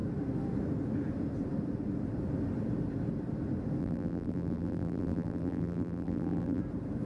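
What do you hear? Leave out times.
Boeing 737-300's CFM56-3 jet engines heard from inside the passenger cabin during the climb after takeoff: a steady low drone with a faint steady hum.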